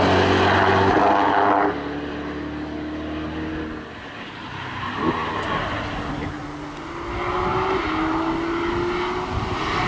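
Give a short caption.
Prototype performance cars passing one after another through a fast track corner, their engines pulling hard and stepping up in pitch through gear changes over steady tyre roar.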